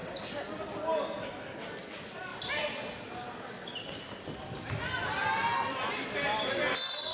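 Basketball game in a large gym: a ball bouncing on the hardwood court among shouting voices of players and spectators, which grow louder about five seconds in.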